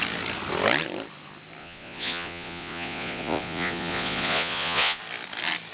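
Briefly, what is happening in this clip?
Motocross bike engines revving hard and easing off as riders take the jumps, the pitch sweeping up and down.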